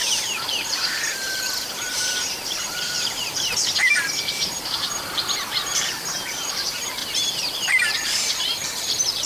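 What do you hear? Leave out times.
Daytime savanna ambience: many small birds chirping and calling over a steady high insect drone.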